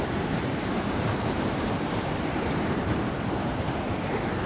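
Ocean surf washing in steadily around a wading angler, with some wind noise on the microphone.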